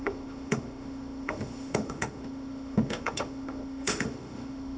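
Scattered small clicks and taps of metal pliers on the plastic cover of an LED bulb as it is worked and pried loose, with one sharper click about four seconds in. A steady low hum runs underneath.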